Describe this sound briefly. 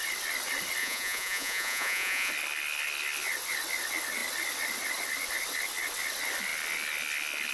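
Ambience track of a frog chorus: a steady, fast pulsing trill over a high, thin, steady whine.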